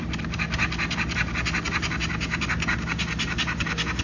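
A $1 casino chip's edge scraping the coating off a scratch-off lottery ticket in quick, rapid back-and-forth strokes.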